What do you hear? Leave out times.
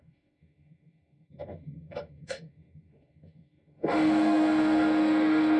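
Cricut Maker cutting machine starting a cut: a few faint clicks.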